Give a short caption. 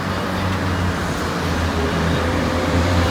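A steady low rumbling hum with an even hiss over it.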